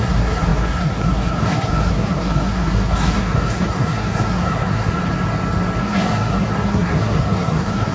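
A truck engine running steadily under load to power a knuckle boom crane's hydraulics, with a thin steady whine over the low rumble. Three short sharp knocks are heard, about two, three and six seconds in.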